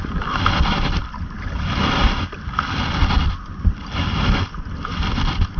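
Canoe paddle strokes: the blade pulling through the lake water with a swishing splash about once a second, six strokes in a row.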